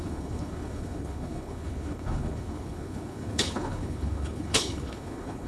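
Small repair tools handled on a silicone work mat: two sharp clicks about a second apart as tweezers are put down and a screwdriver is picked up, over a low steady hum.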